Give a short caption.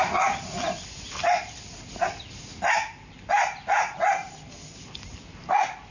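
A small black-and-white dog barking repeatedly: short barks, often two or three in quick succession.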